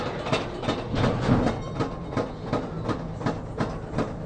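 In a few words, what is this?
train wheels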